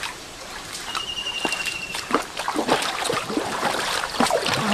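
Feet wading through shallow stream water, with irregular sloshes and splashes as two people step along.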